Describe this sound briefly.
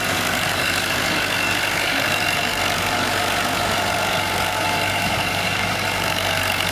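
New Holland L785 skid steer loader's engine running as the machine drives about, a steady low engine tone whose level rises and falls as it moves.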